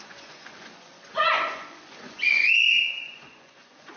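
High-pitched kiai shouts from young karate competitors performing kata: a short falling cry about one and a half seconds in, then a higher cry held for about a second.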